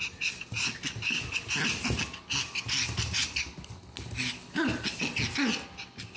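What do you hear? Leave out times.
Poodle puppy growling in short bouts while tugging on a plush toy.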